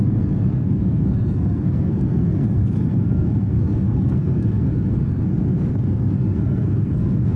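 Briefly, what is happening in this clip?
Steady low roar inside the passenger cabin of a Boeing 787-8 climbing out after takeoff: the Rolls-Royce Trent 1000 engines and the airflow over the fuselage, even in level, with no changes.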